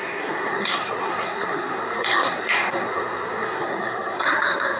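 Silver pooja items (lamps, bowls, small dishes) clinking against each other and a steel plate as they are handled and set down: a handful of light metallic clinks, with a cluster of them near the end, over faint steady background noise.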